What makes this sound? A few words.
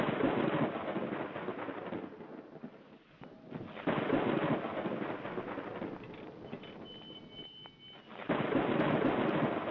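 thunder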